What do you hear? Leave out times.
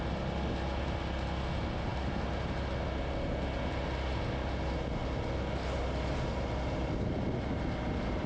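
Suzuki V-Strom 650's V-twin motorcycle riding along at a steady speed: wind rushing over the microphone, with the engine running beneath it.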